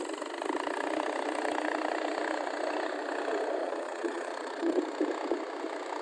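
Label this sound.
tractor engine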